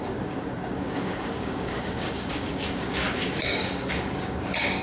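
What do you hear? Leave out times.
Serrated knife sawing through a crisp mini-waffle breakfast sandwich, a quiet rasping scrape, with a few sharp clicks of the knife on the plate.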